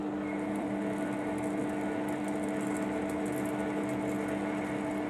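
Centre lathe running steadily while a threading tool takes an internal thread-cutting pass inside the spinning workpiece's bore. The sound is an even hum with several held tones.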